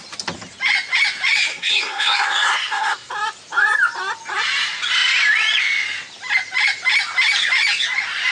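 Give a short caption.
Caracal kitten giving rapid series of short, high, bird-like cries in several bouts as it bites and chews at a hand and shoe.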